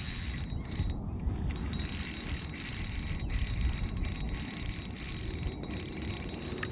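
Fixed-spool spinning reel's drag buzzing as a hooked sea trout runs and pulls line off the spool, broken by a few short pauses. It is the sound the angler calls beautiful.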